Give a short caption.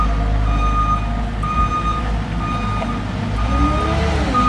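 Caterpillar compact track loader's diesel engine running and rising and falling under load while it works dirt, with its backup alarm beeping steadily as it reverses.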